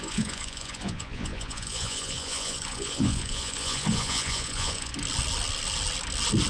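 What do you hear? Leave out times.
Daiwa Saltiga spinning reel working under heavy load from a hooked fish, its gears and drag whirring steadily, with scattered low thumps.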